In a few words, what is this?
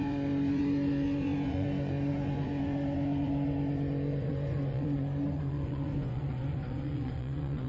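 truck engine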